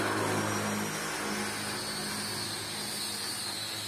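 Steady low hum of a running electric motor, which cuts off near the end.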